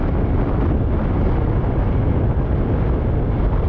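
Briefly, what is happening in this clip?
Steady wind rushing over the microphone of a moving bicycle, mixed with road and passing-vehicle noise.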